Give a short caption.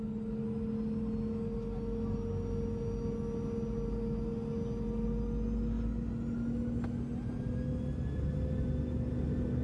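Boeing 717's rear-mounted Rolls-Royce BR715 turbofans spooling up for the takeoff roll, heard inside the cabin: a loud steady drone whose tones slowly rise in pitch over the rumble of the wheels on the runway.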